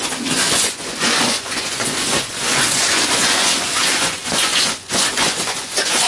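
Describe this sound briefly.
Protective plastic bag around a flat-screen TV crinkling and rustling continuously as it is handled and pulled off, with many small sharp crackles.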